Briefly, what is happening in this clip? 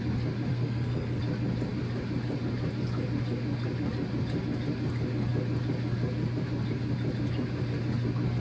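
2007 Whirlpool washing machine running on its permanent press cycle: a steady, low motor hum that holds at one level throughout.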